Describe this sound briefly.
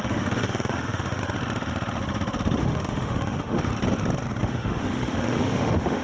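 KTM enduro motorcycle's single-cylinder four-stroke engine running at low speed under load, with the bike rattling over loose rock and a couple of sharp knocks along the way.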